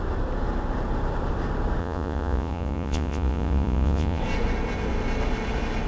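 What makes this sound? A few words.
bus engine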